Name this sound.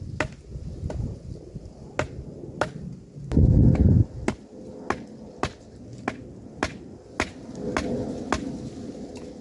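chopping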